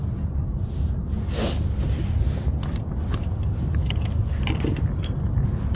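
Scattered light clicks and clinks from stepping about on loose rocks and handling fishing rods and tackle, over a steady low rumble.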